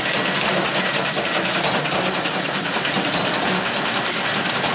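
FAS 6 flag assembly machine running: a steady, rapid mechanical clatter that does not let up.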